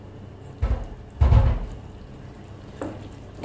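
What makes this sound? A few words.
cookware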